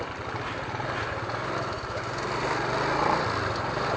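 Small motorcycle engine running steadily as the bike is ridden, with road and air noise around it.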